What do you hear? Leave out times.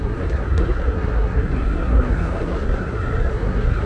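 Steady low rumble of urban station ambience, with a hazy background hum and a few faint light ticks.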